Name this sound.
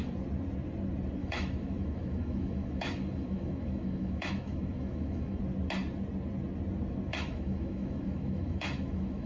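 metronome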